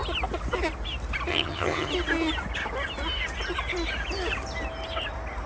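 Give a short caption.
A flock of young Shamo chickens calling: many short, overlapping chirps and clucks, with a steady low rumble underneath.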